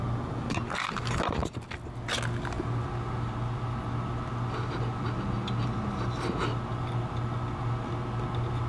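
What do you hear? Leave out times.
Hand-handling of air conditioner condenser wiring.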